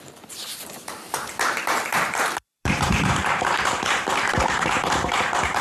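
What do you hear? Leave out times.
Audience applause.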